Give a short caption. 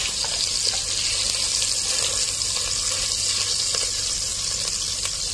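Chicken fat sizzling steadily in a clay pot as it renders down into cooking oil, with a few faint clicks from the stirring.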